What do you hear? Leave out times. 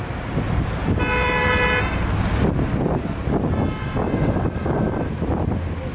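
Wind buffeting the microphone on the open top deck of a moving bus, over road and engine rumble.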